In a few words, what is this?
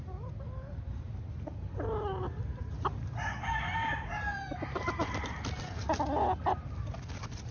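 chicken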